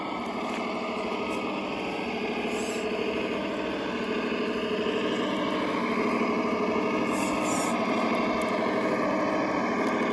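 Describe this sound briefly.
Electric motor and gearing of a scale RC crawler truck running as it drives, a steady whine whose pitch wavers with the throttle.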